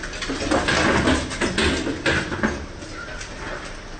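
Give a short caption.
Mice scrambling over a trap of beer cans on a wire-mesh rod above a glass tank.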